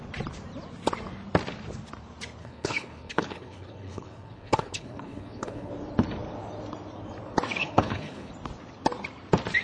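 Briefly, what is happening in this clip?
A tennis ball being hit over and over in practice.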